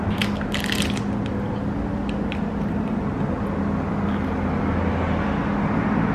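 Plastic protein-bar wrapper crinkling briefly about half a second in and again near the end, over a steady low hum.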